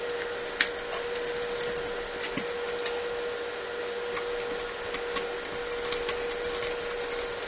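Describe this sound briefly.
Scattered light clicks and taps of small screws and a small screwdriver being handled on a hard-drive enclosure while it is screwed shut. A steady hum sounds underneath.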